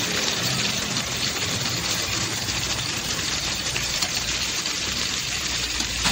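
Tamban herring frying in hot oil in a steel wok: a steady sizzle, with a brief click near the end.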